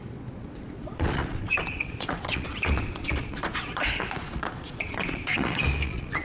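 Table tennis rally: the plastic ball clicking off the rubber paddles and the table in quick alternation, about three hits a second, starting with the serve about a second in. Crowd noise rises near the end as the point finishes.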